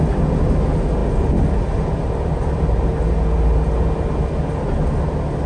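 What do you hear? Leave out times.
Cabin noise of a MAN Lion's City G articulated diesel bus under way: a steady low engine drone over road and tyre rumble, with a few short knocks and rattles from the body.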